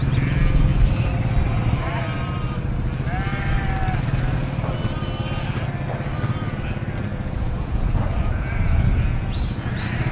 Otterburn Artillery Range
Shepherds herding their flock along side the entrance gate to Otterburn Camp.